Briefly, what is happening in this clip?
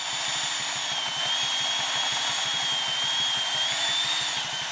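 Chainsaw running at full throttle, cutting into the trunk of a large ash tree.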